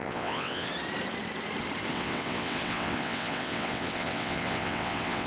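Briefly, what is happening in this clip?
A vehicle's motor running steadily and close by.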